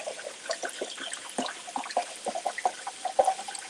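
Liquid poured from a plastic bottle into a plastic film developing tank, a stream splashing into the filling tank with many short, bubbly plinks, over the steady splash of a running kitchen faucet.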